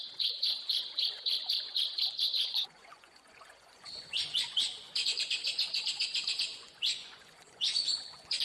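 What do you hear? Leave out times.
Small songbird singing loud and close: a string of sharp, high chirps.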